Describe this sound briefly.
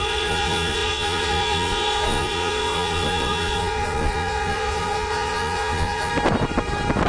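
Several car horns held down together in one long, steady chorus of honking, over loud wind buffeting and road noise from the moving car.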